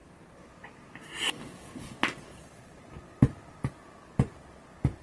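Fingers snapping, a series of about six sharp snaps roughly half a second apart, after a brief rustle.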